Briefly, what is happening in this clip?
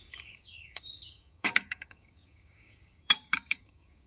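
Plastic LED bulbs clicking and clacking as they are handled on and off a ceramic plate, a scatter of sharp separate knocks.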